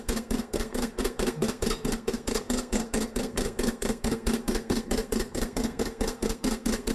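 Wire balloon whisk beating egg whites and sugar by hand in a glass bowl, a fast steady clicking rhythm of about seven strokes a second as the whisk strikes the bowl. The whites are starting to turn foamy on their way to stiff peaks.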